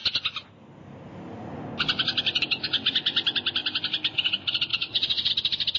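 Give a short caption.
Sparrows calling in a rapid, dense run of sharp chirps: the agitated chattering of sparrows fighting.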